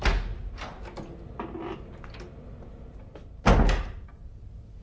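A door handled twice: a thud just after the start and a louder, heavier thud a little before four seconds in, with a few lighter knocks between.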